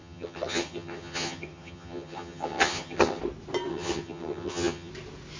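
Wine taster slurping a mouthful of red wine, drawing air through it in about six short, noisy sucks spread over a few seconds to aerate it in the mouth.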